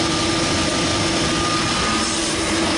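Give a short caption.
DHC-3 Otter floatplane's engine and propeller running steadily while water taxiing, heard from inside the cockpit.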